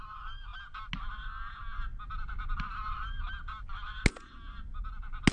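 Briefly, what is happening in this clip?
Goose honking: a steady run of repeated honks, with geese flying in over the decoys.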